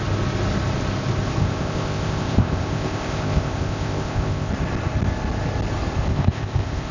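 Sea Ray speedboat running at speed on the water: a steady engine drone with wind buffeting the microphone and water rushing past the hull.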